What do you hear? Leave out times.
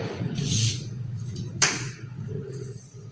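Brown pattern paper and drafting tools being handled on a table.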